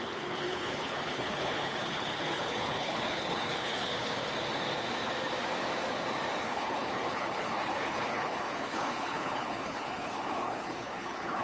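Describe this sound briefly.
JR Yamanote Line electric train pulling out of the station.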